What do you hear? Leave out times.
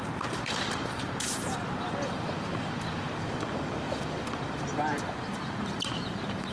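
Tennis balls being struck and bounced on hard courts: scattered sharp pops.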